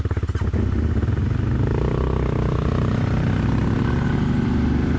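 CFMOTO 1000 ATV engine running loud under throttle. It goes from distinct low pulses into a steady drone as the revs rise.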